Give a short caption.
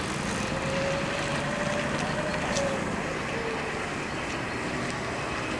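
Steady outdoor noise with wind on the microphone and a faint distant engine hum that drifts slightly in pitch mid-way.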